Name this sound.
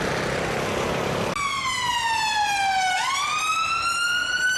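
ambulance siren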